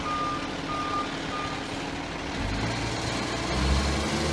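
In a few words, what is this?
garbage truck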